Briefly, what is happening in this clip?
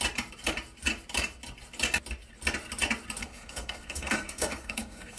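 Hand air pump of a vintage gasoline blowtorch being worked to pressurise the fuel tank.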